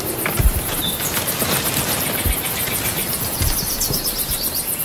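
Outdoor natural ambience: a steady, fast insect trill with a few faint bird chirps and scattered soft knocks.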